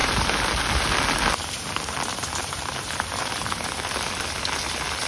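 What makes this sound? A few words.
rain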